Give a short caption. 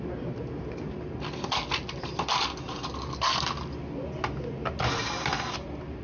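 Plastic clicks and knocks as a Compaq Presario CQ61 laptop keyboard is pried out of its bay and lifted free.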